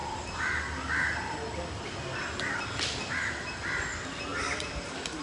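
Crows cawing: a series of short, harsh caws at irregular intervals, with a few faint clicks in between.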